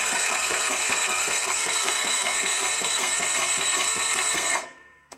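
Electric starter cranking a two-cylinder UTV engine with a quick, even chugging rhythm and a whine over it, never catching, then cutting off abruptly about four and a half seconds in. The engine cranks but does not start, even though both cylinders show good spark at the spark testers.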